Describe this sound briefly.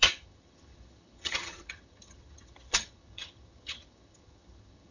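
Small metal parts and tools clicking and clacking against a Vespa engine's aluminium crankcase as they are handled and fitted by hand.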